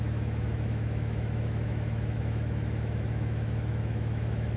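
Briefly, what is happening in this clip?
Cessna 182 Skylane's six-cylinder piston engine and propeller droning steadily at cruise power, heard from inside the cabin as a constant deep hum that does not change in pitch.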